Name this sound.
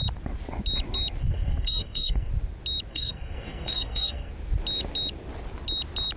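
drone controller beep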